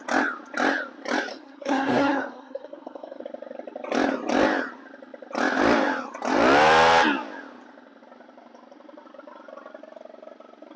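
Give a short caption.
Stihl 4-Mix four-stroke trimmer engine fitted with a new ignition coil, pull-started with a run of quick recoil pulls and short bursts of firing.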